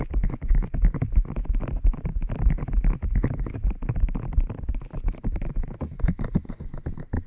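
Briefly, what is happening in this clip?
Fast tapping of fingertips and hands on the silicone ears of a binaural microphone: a dense, rapid stream of muffled low taps right at the mic.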